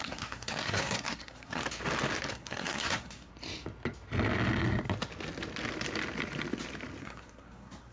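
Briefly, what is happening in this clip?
Plastic snack bag of popcorn crinkling as it is handled and cut open with scissors.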